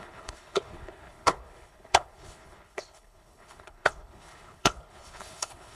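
About seven sharp clicks and knocks, irregularly spaced: a brake master cylinder reservoir cap being pushed and seated down into place.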